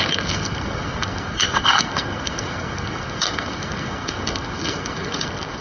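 Scattered light clicks and knocks of camp cookware and utensils being handled, with two sharper clacks about one and a half and three seconds in.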